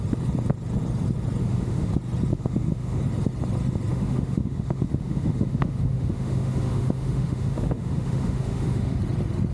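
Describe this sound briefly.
Honda Rebel 500's parallel-twin engine running steadily while the motorcycle cruises.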